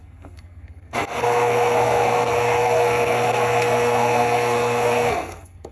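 KitchenAid immersion blender running in a mug of cream, frothing it into foam. The motor switches on about a second in, runs at a steady pitch for about four seconds, then winds down and stops.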